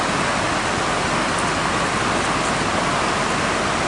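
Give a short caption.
Steady rushing noise, an even hiss that does not change.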